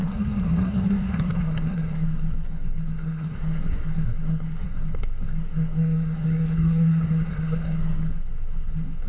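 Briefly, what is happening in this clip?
Flying inflatable boat's engine and pusher propeller running steadily at speed as the boat skims the water.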